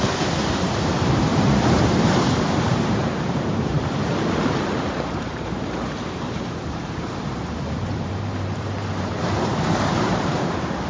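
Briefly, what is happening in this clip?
Sea surf breaking and washing over shoreline rocks.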